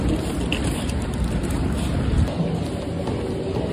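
Steady low rumble and rustle of a handheld phone microphone carried while walking outdoors, with wind buffeting the microphone.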